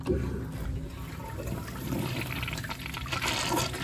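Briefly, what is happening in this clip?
Restroom sink faucets turned on and off in several turns, water running and splashing into the porcelain basins. Later a urinal flushes, water rushing and swirling through the bowl.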